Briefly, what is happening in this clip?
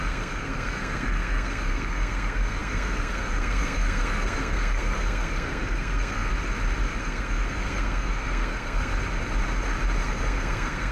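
Steady wind rush over a helmet-mounted camera on a motorcycle riding at road speed.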